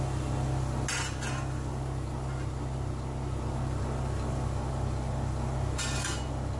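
Perforated steel skimmer clinking against a steel kadai as a puri is turned in the oil: two short bursts of clinks, about a second in and near the end, over a steady low hum.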